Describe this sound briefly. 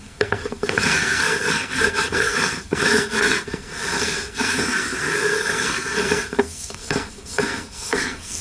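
Apple Magic Mouse 2 being slid back and forth on a hard desk surface: its bottom scrapes and rubs, with sharp ticks as it is pushed in quick strokes. Later it is swapped for the mouse fitted with a Solumics case and glide nubs, which scrapes about as loud, with a slightly changed, fuller timbre.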